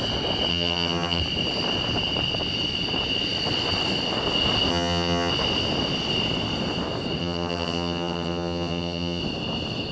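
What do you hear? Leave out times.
F-15 Eagle's twin turbofan jet engines running at low power while the fighter taxis, a steady rush of jet noise with a high, constant whine.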